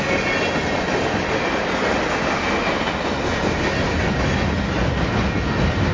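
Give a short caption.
Mixed freight train cars rolling past close by: a loud, steady wheel-on-rail rumble and clatter.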